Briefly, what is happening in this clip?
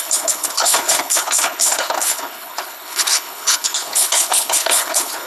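Hand ratchet running the ring gear bolts into a differential carrier, heard as bursts of rapid clicking with pauses between bolts.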